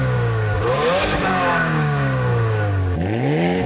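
Two turbocharged sports sedans, a 2022 Subaru WRX with its flat-four and a 2022 Hyundai Elantra N with its 2.0-litre turbo inline-four, revved in turn at the exhaust. The engine note falls away, blips up about a second in and falls again. About three seconds in a second engine revs up and holds, with a few sharp cracks near the end.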